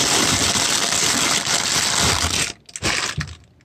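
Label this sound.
plastic bag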